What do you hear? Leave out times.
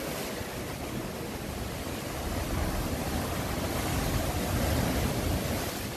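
Heavy surf breaking against rocks and pouring back over rock ledges.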